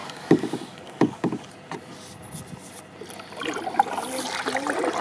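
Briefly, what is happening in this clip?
Kayak paddling.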